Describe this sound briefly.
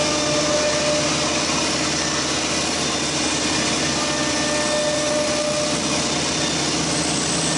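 OMNI 1530 ATC CNC router with a circular saw blade on its spindle, running with a loud, steady machine noise.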